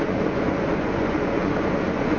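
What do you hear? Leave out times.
Gillig Phantom transit bus under way, its Cummins ISL diesel engine running steadily with road noise.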